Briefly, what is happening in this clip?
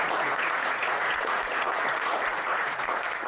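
Audience applauding.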